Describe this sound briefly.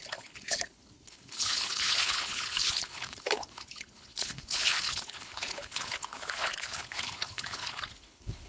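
Water splashing and sloshing in a plastic basin as hands rub and turn napa cabbage leaves in it, washing them.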